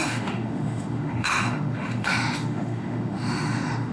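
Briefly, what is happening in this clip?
Tableware clinking and clattering several times as a toddler handles a cup and plate at the table.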